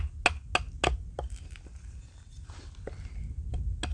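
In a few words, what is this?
wood chopping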